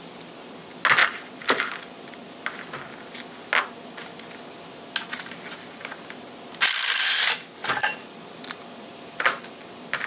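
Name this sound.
power drill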